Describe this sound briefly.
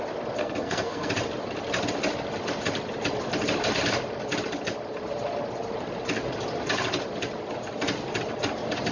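Scania K320IA bus running on the road, heard from the driver's seat.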